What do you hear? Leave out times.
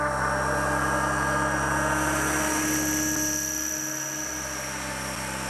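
Electric RC helicopter, an Align T-REX 600 ESP, with its motor whining and main rotor spinning at speed as it lifts off.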